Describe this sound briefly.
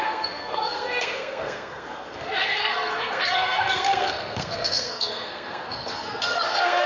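Basketball game in a gymnasium: a ball bouncing on the hardwood floor amid players' and spectators' voices calling out, echoing in the large hall.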